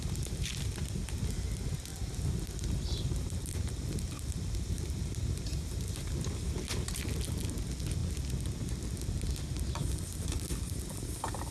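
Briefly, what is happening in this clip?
Open wood fire of twigs and branches crackling, with a steady low rumble and many sharp snaps and pops.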